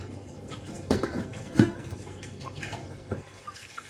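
Coconut-milk fish broth coming to the boil in a wok, bubbling faintly with a few scattered soft pops, the clearest about a second in and again near two seconds.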